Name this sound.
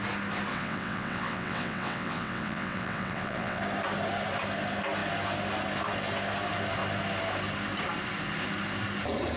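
washing machine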